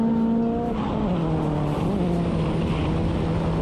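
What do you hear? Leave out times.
Drift cars' engines revving hard with tyre squeal as they slide through a corner, heard from inside the chasing car. After the first corner the engine climbs steadily in pitch on a short straight.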